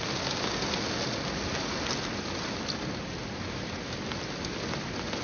Sound effects > Natural elements and explosions
This is an interior recording made by a window of a rainstorm with occasional thunder.